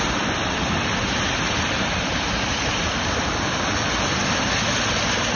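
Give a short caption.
Steady rushing noise of floodwater running across a street, mixed with rain. Low gusts of wind buffet the microphone a few times.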